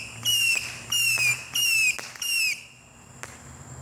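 Whistling fireworks going off in quick succession. Four or five shrill whistles, each dropping slightly in pitch, come in about three seconds, and each is cut off by a sharp crack. One last crack follows a little over half a second after the final whistle.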